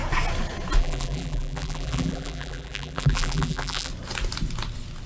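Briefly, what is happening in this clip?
Foil wrapper of a 2020 Topps Tier One baseball card pack being crinkled and torn open by gloved hands.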